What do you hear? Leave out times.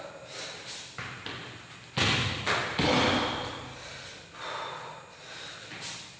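Hands and bare feet thudding and slapping on a gym floor mat during burpee-like toe-touch reps.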